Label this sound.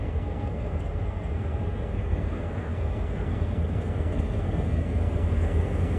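diesel locomotive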